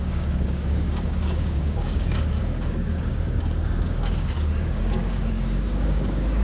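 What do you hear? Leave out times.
An Isuzu Elf minibus driving along a rough village road, heard from its roof.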